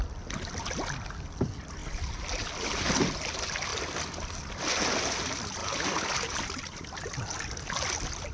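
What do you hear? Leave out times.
Canoe paddle dipping and pulling through calm lake water, with irregular splashes and water lapping against the canoe.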